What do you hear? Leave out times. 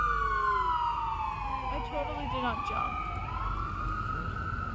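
Emergency vehicle sirens wailing in slow rising-and-falling sweeps.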